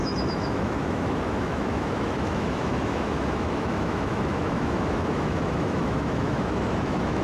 Pasiliai, Lithuania, windy soundscape
strong wind day...
Panevėžio apskritis, Lietuva, March 2020